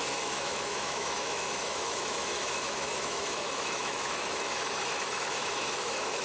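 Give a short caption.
Turbine aircraft running steadily: an even rushing noise with a thin high whine over it, level throughout.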